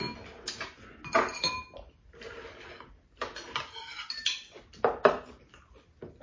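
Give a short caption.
Metal spoons and chopsticks tapping and clinking against ceramic bowls and a plate during a meal, in short irregular clinks.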